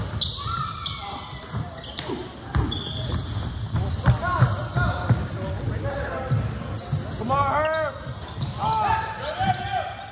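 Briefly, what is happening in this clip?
Basketball game in a gym.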